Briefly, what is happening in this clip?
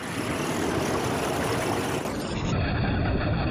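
Six-wheel-drive electric RC semi truck driving through shallow creek water: its tyres churn up a steady splashing rush mixed with the whir of its motors.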